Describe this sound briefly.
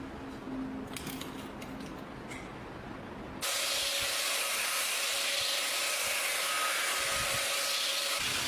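Workshop sounds of wood being worked by hand.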